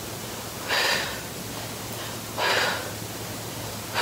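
A woman breathing out sharply through the mouth three times, about once every second and a half, on the effort of each crunch. The breaths are faint.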